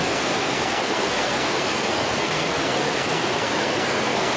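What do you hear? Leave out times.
Triple waterfall plunging down a cliff face: a steady, even rushing of falling water.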